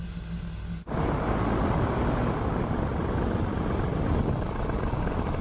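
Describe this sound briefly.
Paramotor engine and propeller running in flight, a steady tone that rises a little in pitch and holds.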